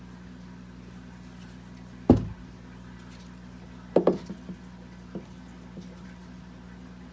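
Knocks of oak bark pieces being handled and set against a glass terrarium as they are pressed into expanding foam: one sharp knock about two seconds in, then a quick cluster of lighter knocks and taps a couple of seconds later.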